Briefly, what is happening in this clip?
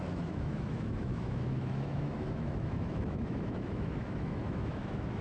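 Steady road and traffic noise heard from a moving motorcycle in city traffic.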